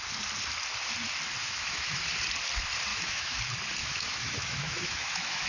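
Small wind-driven waves lapping and breaking against the rocks of a reservoir shore, an even wash of water noise. Strong wind buffets the microphone in irregular low rumbles.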